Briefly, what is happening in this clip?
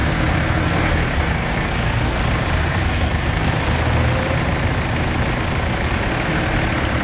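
Diesel truck engines idling with a steady low hum.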